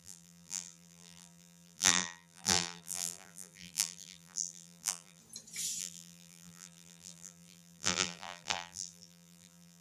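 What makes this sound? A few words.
spoon stirring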